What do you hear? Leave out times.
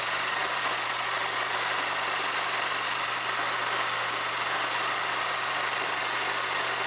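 Film projector running an old film: a steady hiss with a low hum and a few faint crackles.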